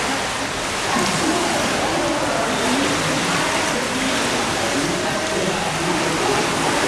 Český Krumlov, Tschechische Republik - Schwimmhalle
Český Krumlov, Tschechische Republik, Schwimmhalle
12 August 2012, 19:45